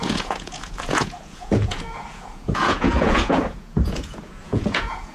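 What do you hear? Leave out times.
Irregular footsteps crunching on gravel, with scattered knocks and rustles of tool bags and gear being handled.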